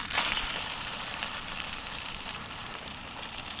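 Chicken in olive oil sizzling and crackling inside a hot foil packet, with the foil rustling as a fork picks at the pieces.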